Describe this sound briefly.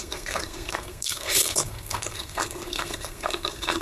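Eating by hand: wet squelching of fingers mixing rice with fish curry, with chewing and lip smacks, heard as a run of irregular short clicks and squishes.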